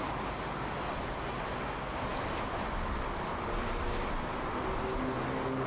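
Steady low rumble of railway and traffic noise around the level crossing, with a faint hum coming in about halfway.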